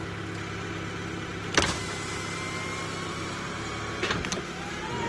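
Honda car's power window motor running, each run starting with a click from the door switch and making a faint whine for about a second and a half, with more clicks a little after four seconds in. The engine idles steadily underneath.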